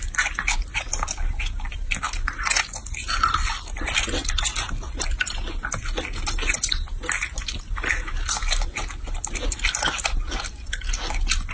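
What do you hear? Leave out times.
Young macaque chewing and smacking on soft fruit, a steady run of small, irregular wet clicks, with a low steady hum underneath.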